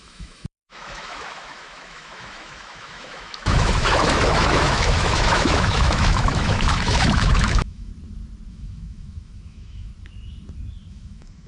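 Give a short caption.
Kayak paddling on a shallow river: the double-bladed paddle dipping and splashing.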